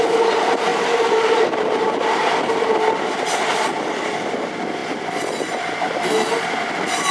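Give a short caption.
JR Central KiHa 75 diesel railcar moving slowly through a shunting move, its engine and wheels running over the rails.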